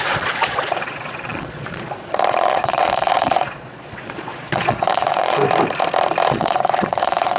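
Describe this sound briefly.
Spinning reel working under the load of a hooked sea bass.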